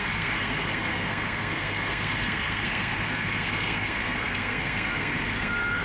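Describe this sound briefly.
Heavy road-paving machinery running steadily with a low diesel engine hum.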